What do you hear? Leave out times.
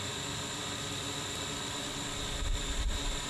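Small drone hovering overhead, a steady propeller whine.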